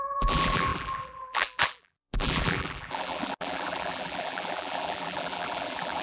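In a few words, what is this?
waterfall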